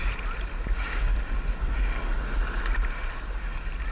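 Wind rumbling on the microphone over water sloshing and lapping around a camera right at the sea surface.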